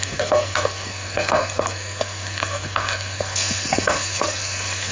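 Chilli powder paste being scraped from a bowl into a kadai of onions and spices frying in hot coconut oil: sharp clicks and knocks of the spoon and ladle against the metal over a steady sizzle, which grows louder a little past halfway as the paste meets the oil.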